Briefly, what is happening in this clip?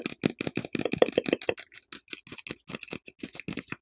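Close-miked ASMR trigger sounds.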